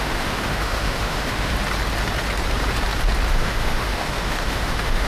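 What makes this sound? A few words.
rain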